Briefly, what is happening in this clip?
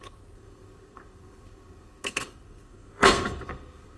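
Ice and glassware clinking and rattling.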